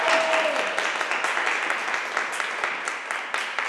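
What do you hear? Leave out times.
Audience applauding, breaking out suddenly and slowly dying down.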